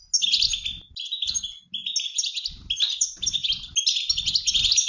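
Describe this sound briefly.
A flock of European goldfinches, males and females together, twittering in rapid chattering calls, like a flock in flight.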